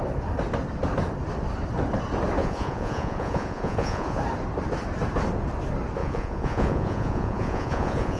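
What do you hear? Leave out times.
Goods train of tank wagons rolling past close by: a steady low rumble with the wheels clattering over the rail joints in an uneven run of clacks.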